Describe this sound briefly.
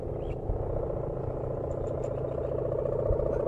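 Sendaren kite hummer on a high-flying winged kite droning steadily in the wind.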